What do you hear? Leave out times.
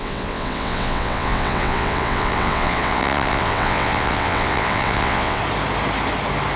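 Heavy goods lorry's diesel engine running as the truck drives slowly, heard from inside the cab, with a steady whine.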